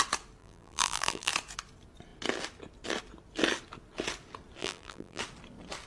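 Crisp crunching as something is chewed, one crunch about every half second.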